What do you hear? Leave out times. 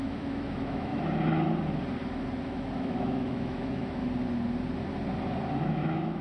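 Bentley Bentayga SUV engine pulling hard up a sand dune.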